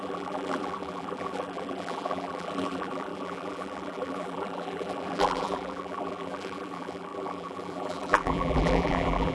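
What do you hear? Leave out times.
Car assembly-line machinery noise: a steady mechanical din with a constant thin whine and a few sharp clanks.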